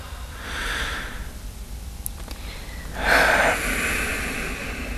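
A person's soft breathy exhalations, like sighs: a faint one about a second in and a louder one a little past three seconds, over faint low room tone.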